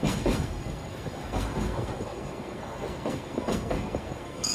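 Sagano Scenic Railway trolley train running, heard from aboard: a steady rumble with irregular clacks of the wheels over the rail joints. Near the end a high, steady steel wheel squeal sets in.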